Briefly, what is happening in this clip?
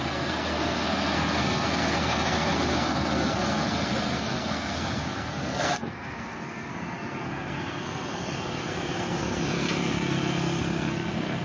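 Highway traffic: heavy trucks and motorcycles driving past, the engine and road noise swelling and fading as each one goes by. There are a few sudden breaks in the sound.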